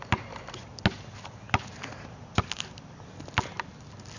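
A basketball dribbled on a paved driveway, bouncing steadily about seven times, a little under a second apart.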